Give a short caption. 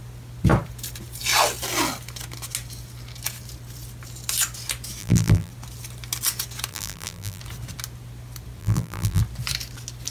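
Blue painter's tape being pulled off the roll and torn in short rips, with tracing paper rustling as hands smooth it and press the tape down. A few sharp knocks on the desk come in between.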